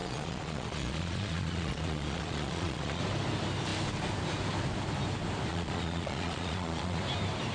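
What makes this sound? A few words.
boat engine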